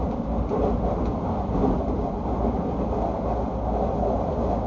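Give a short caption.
Running sound inside a JR East 209-series electric train's motor car (MoHa 209-1004): a continuous rumble of wheels on rail and traction equipment.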